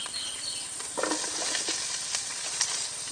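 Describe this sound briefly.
Food frying in oil in a pan: a steady sizzle, with a spoon stirring and scraping the pan now and then. Birds chirp a few times in the background.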